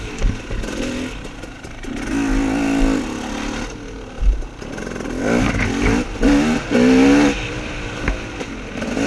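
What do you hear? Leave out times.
Dirt bike engine revving up and falling back again and again as it is ridden off-road.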